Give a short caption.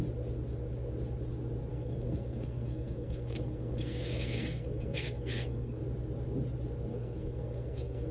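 Small flat paintbrush scrubbing brown weathering chalk onto the edge of an insulation-foam model road: faint, irregular scratchy strokes over a low steady hum.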